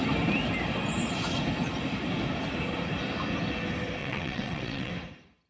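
Regional electric passenger train rolling along the rails as it moves away, with a steady rumble of wheels. The sound cuts off abruptly near the end.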